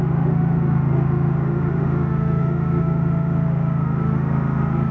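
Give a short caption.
Engine of a Thomas 25GT mini tracked skid steer running steadily while the machine stands still.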